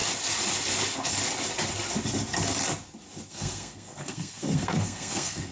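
Crumpled packing paper rustling and crinkling as it is pulled out of a cardboard shipping box, stopping about two and a half seconds in. Then cardboard scraping and knocking as the inner box is lifted out, with one sharp knock about four and a half seconds in.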